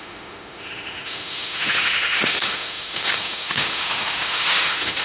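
Rustling of a green pine bough, its needles and twigs brushing as it is carried and dragged, building up about a second in. Two sharp snaps of twigs come about a second apart.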